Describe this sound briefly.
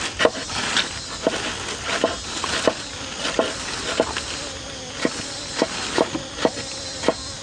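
Kitchen knife chopping bell pepper and tomato on a wooden cutting board.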